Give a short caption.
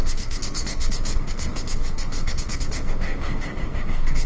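Felt-tip marker scribbling on paper in rapid, evenly repeated back-and-forth strokes, colouring in an area.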